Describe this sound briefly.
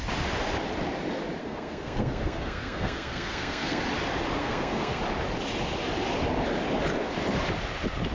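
Sea surf breaking and washing over the boulders of a rock jetty, with wind buffeting the microphone in a steady low rumble.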